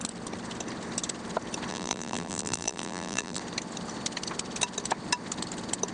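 Two metal forks shredding cooked chicken in a glass bowl: a steady run of small clicks and scrapes as the tines tap and drag against the glass, over a faint low hum.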